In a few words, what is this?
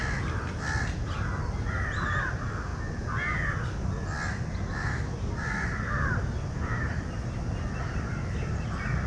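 crow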